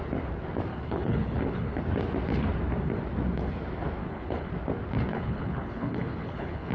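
Fireworks display: a dense, irregular string of bangs from bursting aerial shells, several each second, over a low rumble, with the loudest bangs about a second in, about five seconds in and near the end.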